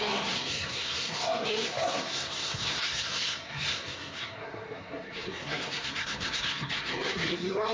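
Irregular rubbing and scratching noise, with faint talk in the background.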